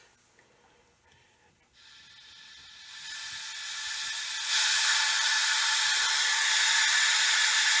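Radio static hiss from an LS-671/VRC loudspeaker fed by a PRC-77 manpack radio. It rises as the volume is turned up from about one and a half seconds in, then holds steady from about four and a half seconds in.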